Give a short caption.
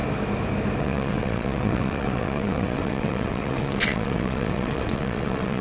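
Steady low machine hum of kitchen room noise.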